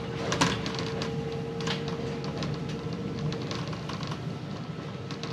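Interior of a Volvo B7TL double-decker bus under way, heard from the top deck: the six-cylinder diesel engine drones with a steady whine held over it. Panels and windows rattle and click throughout, with the loudest knock about half a second in.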